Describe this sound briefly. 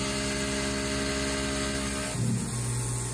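CNC milling machine cutting an aluminium part with an end mill: the spindle runs steadily under the hiss of the coolant mist nozzles.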